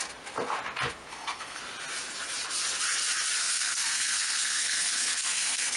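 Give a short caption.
A gloved hand rubbing and smoothing over a wooden board and a thin plastic sheet laid on it: a faint, continuous rubbing rustle.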